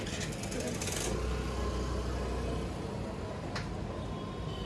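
Steady street-stall background with a low traffic rumble. During the first second there is a quick run of rapid scraping strokes: cheese being grated on a metal hand grater. One sharp click comes just before four seconds.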